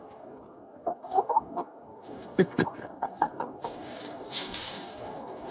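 A small flock of backyard hens giving a few short clucks while pecking at a seed block on straw, with scattered pecking taps and a brief rustle about halfway through.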